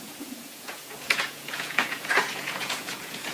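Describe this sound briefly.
Puppies' claws clicking and pattering irregularly on wooden deck boards, in uneven clusters.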